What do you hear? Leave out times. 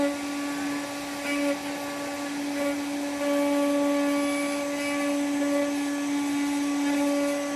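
Two Trees TTC450 hobby CNC router's spindle running with a steady whine while a 30-degree V-bit carves a relief into plywood on the finishing pass, the cutting noise rising and falling a little as the bit moves.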